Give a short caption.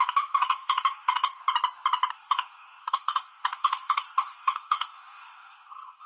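Frogs croaking in long trains of rapid pulses, in three bouts separated by short pauses.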